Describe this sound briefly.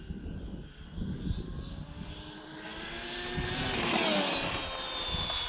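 Arrma Felony GT RC car on 8S, with a Castle XLX2 ESC and a 2028 1100kv brushless motor, making a high-speed pass.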